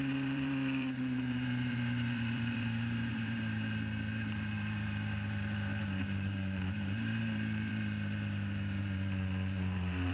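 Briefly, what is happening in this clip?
Onboard sound of a 1968 Honda CB350's air-cooled parallel-twin engine run hard in a road race.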